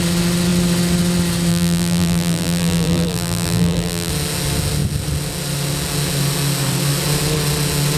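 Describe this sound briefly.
Quadcopter's electric motors and propellers hovering, heard from the camera on board.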